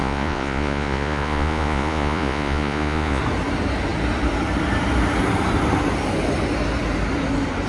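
Busy city street ambience: cars passing close by over a steady traffic rumble.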